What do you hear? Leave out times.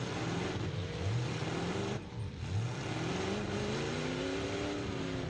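Demolition derby car's engine, with open exhaust stacks poking up through the hood, revving up and falling back over and over, about a dozen times, heard from inside the stripped cab.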